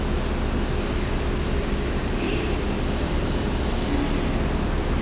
Sound effects > Other
Hotel corridor atmosphere
Recorded in a hotel corridor on the Greek island of Syros. Faint, distant, echoey voices can be heard, as well as some distant, nondescript sounds. The Zoom H2essential recorder was used to record this sound.